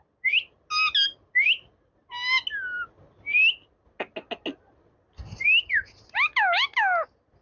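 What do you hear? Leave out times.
Indian ringneck parakeet calling in a string of short whistled notes, each rising or falling in pitch.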